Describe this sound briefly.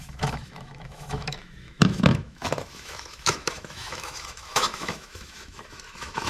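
Hand work on electrical wires in a plastic wall box with pliers: scattered clicks, scrapes and knocks of the tool and wires.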